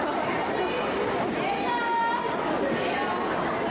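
Crowd chatter in a large gymnasium, many voices talking at once. About two seconds in, one high voice calls out briefly over the crowd.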